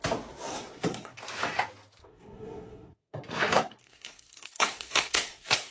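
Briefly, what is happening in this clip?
Snack packs being unpacked and set one by one into a plastic drawer organiser: crinkling plastic wrappers and many quick light taps and clicks, with stretches of rustling and tearing packaging.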